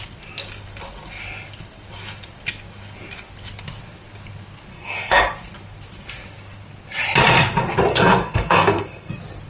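Dishes and kitchen utensils being handled. There is one sharp clink about halfway through, then a quick run of clinks and knocks a couple of seconds later.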